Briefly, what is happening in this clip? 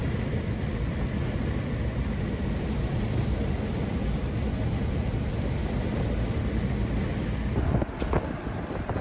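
Steady car driving noise at highway speed: engine, tyre and wind noise, with wind rushing over the microphone.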